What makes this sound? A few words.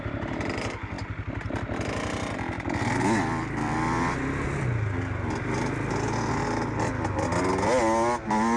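motorcycle engine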